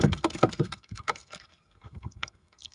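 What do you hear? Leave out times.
Irregular light clicks and taps from fishing line, hook and a freshly caught small fish being handled in a small wooden boat.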